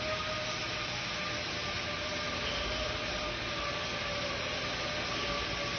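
Metal lathe machinery running steadily, with an even whine over a constant mechanical hum.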